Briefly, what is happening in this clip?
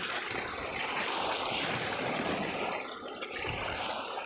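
Sea surf washing over shore rocks, with wind rushing on the microphone.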